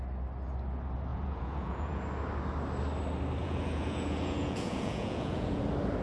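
Road traffic on a busy street, a steady rumble of passing vehicles, with a short sharp hiss about five seconds in.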